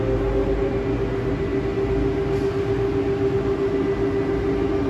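Steady mechanical hum of factory machinery, a constant drone with one held tone over a low rumble.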